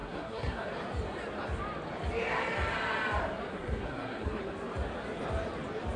cologne, apostelnstrasse, gloria, konzertbesucher - koeln, apostelnstrasse, gloria, konzertbesucher
aufkochende publikumshysterie vor konzertbeginn anlaäslich der c/o pop 2008
soundmap nrw:
social ambiences, topographic field recordings